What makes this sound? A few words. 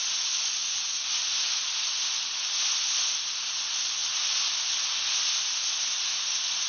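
smoke bomb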